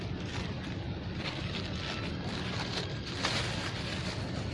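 Wind on the microphone: a steady low rumble, with a few brief rustles about a second and a half, two and a quarter, and three and a half seconds in.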